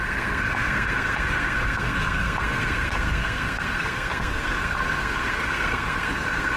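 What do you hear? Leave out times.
A horse's shod hooves clopping on a tarmac road at a walk, a steady run of light clicks. Under them runs a steady high hum and a low rumble of wind on the microphone.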